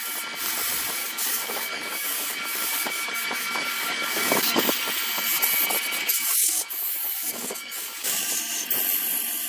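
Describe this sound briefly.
Hand-held gouge cutting a spinning workpiece on a wood lathe: a steady, loud scraping hiss as shavings peel off, with many small ticks and a faint steady whine from the running lathe underneath.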